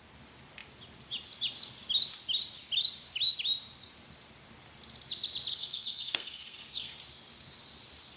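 A songbird singing: a run of quick down-sweeping chirps, then a fast trill about halfway through, over a faint steady background noise.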